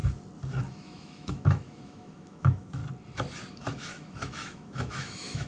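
Knife cutting raw walleye fillet into chunks on a plastic cutting board: irregular soft knocks of the blade hitting the board, with some rubbing between them.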